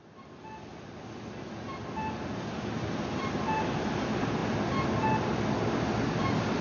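Steady rushing street ambience fading in over the first few seconds, with faint short high tones scattered through it.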